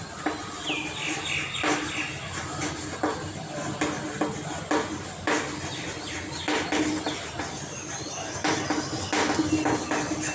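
Chalk writing on a chalkboard: irregular taps and short scrapes as the chalk strikes and drags across the board, several in quick succession at times.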